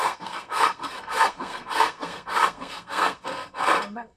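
Traditional Chinese frame saw cutting through a curved timber section by hand, in quick, even push-pull strokes, about three a second. The sawing stops near the end.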